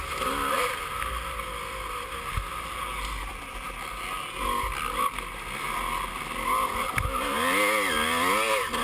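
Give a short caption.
Dirt bike engine heard from a camera mounted on the bike, revving up and down repeatedly as the rider works the throttle over a rough, muddy off-road course.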